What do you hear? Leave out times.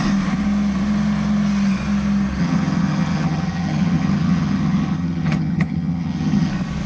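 Kubota B2601 compact tractor's three-cylinder diesel engine running steadily as the tractor digs soil with a front-loader stump bucket.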